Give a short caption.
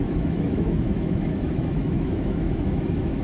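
Cabin noise inside an Airbus A320 taxiing, engines at low thrust: a steady low rumble.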